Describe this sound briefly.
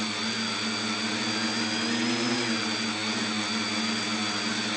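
Tricopter's three electric motors and propellers running, heard from a phone mounted on the craft.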